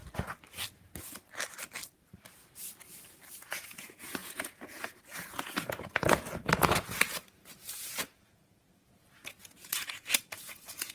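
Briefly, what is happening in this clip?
Crinkly clear plastic and paper journal pages crackling and rustling as they are handled and turned on the rings of a binder.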